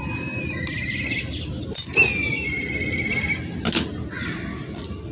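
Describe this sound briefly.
Scissors snipping, four sharp clicks, the third the loudest. A bird gives two drawn-out whistled calls, each starting right after one of the first and third snips.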